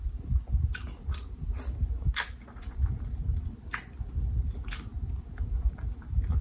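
Close-miked chewing and biting of a crispy air-fried chicken drumstick: wet mouth sounds throughout, with about eight sharp crackles scattered through the bites.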